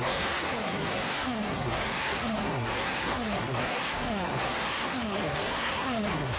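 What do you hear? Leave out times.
Classic MV Agusta multi-cylinder four-stroke racing engine revved over and over with no load on its paddock stand.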